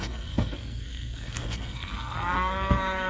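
A cow moos once, a single call of a little over a second that begins about two seconds in.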